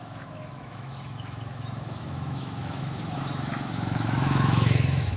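A small motorbike passing close by, its engine growing louder to a peak about four and a half seconds in, then fading quickly.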